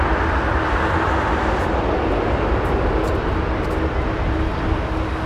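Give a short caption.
Boeing 767-300ER jet engines running at taxi power: a steady engine noise with a constant low hum under it.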